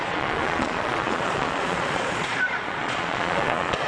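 Ice hockey play heard from the rink side: a steady scraping hiss of skate blades on the ice, with a few sharp clicks of sticks striking the puck.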